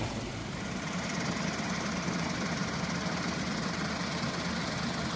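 Tractor engine running steadily, a low even hum.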